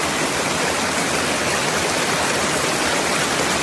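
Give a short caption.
Shallow jungle stream rushing and tumbling over rocks, a steady unbroken water sound.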